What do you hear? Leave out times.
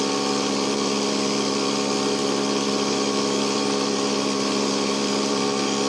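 Gas burners on a turbine-blade thermal test rig.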